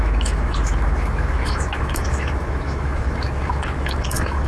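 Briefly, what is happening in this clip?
Raccoon eating dry kibble from a hand: faint, irregular crunching and clicking of its chewing, over a low steady rumble.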